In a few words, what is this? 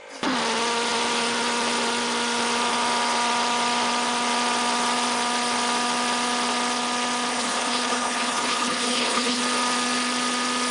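pulse jet engine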